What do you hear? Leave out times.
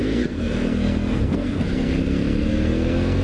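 Motorcycle engine running steadily at low speed.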